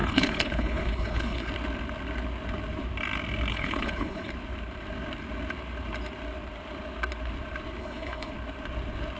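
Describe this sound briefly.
Mountain bike ridden over a rocky dirt singletrack, heard from a camera on the bike or rider: tyres crunching over dirt and rock, with the frame and chain rattling under a steady low rumble.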